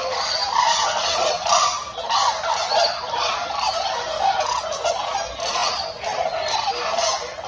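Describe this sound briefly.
A large mixed flock of red-crowned cranes and white-naped cranes calling, with many loud calls overlapping in a continuous chorus.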